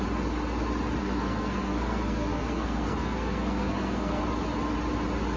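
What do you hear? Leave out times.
Steady low machinery hum with a few held, unchanging tones and a deep rumble underneath: the constant drone of an enclosed parking garage.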